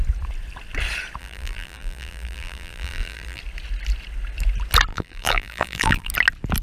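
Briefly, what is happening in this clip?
Sea water sloshing and gurgling at the surface.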